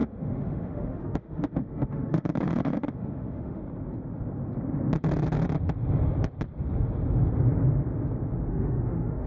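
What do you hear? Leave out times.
Aerial fireworks shells going off in a display: repeated sharp bangs over a continuous low rumble of distant bursts.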